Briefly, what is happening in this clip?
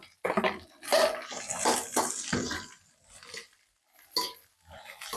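Metal spatula scraping and knocking against a wok in irregular short strokes as cooked rice is stirred in to make fried rice.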